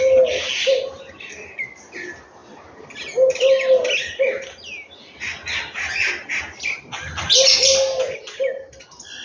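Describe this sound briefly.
A chorus of small birds chirping and twittering, many calls overlapping.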